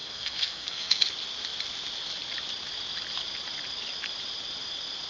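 Steady high chorus of night-singing insects, with a few faint crackles and clicks about half a second in.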